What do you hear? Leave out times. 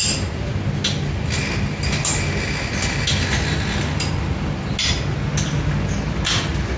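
Irregular metallic clicks and clinks of tools and parts being handled on a bicycle frame during an overhaul, a handful of sharper knocks among lighter ticks, over a low steady hum.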